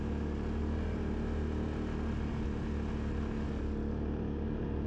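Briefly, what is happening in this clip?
Vehicle engine running continuously under way, its pitch drifting gently up and down.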